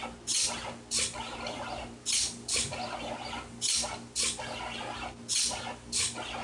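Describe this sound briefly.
4xiDraw pen plotter drawing: its stepper motors drive the carriage while the pen scratches on the paper.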